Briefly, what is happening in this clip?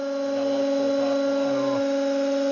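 150-ton hydraulic press's pump running with a steady hum as the ram slowly presses down on an aluminium bicycle crank, loading it toward failure.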